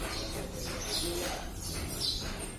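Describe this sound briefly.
Birds chirping in short repeated calls, over the low steady rumble of a container truck's diesel engine.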